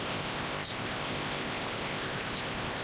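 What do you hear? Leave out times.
Steady rushing of a waterfall.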